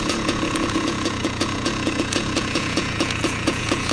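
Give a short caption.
1986 Husqvarna 400 two-stroke motocross engine idling with a steady, even firing beat.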